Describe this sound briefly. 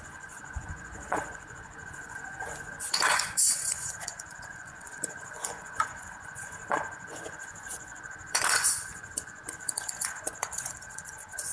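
A cricket bat striking a ball again and again: sharp wooden knocks at irregular intervals, a few much louder than the rest.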